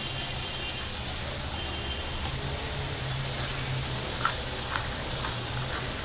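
Steady background with a low hum and a high, even drone. A few soft clicks of eating by hand and chewing come about halfway through.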